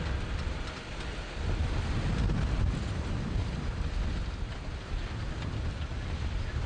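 Strong wind buffeting the microphone, a loud low rumble rising and falling in gusts, with a tractor running underneath it.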